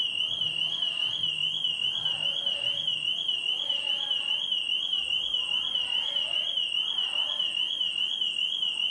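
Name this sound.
car alarm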